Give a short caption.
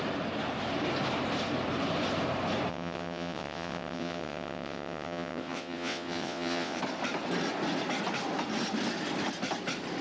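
Narrow-gauge diesel locomotive hauling a coach past at close range, its wheels clicking quickly over the rail joints.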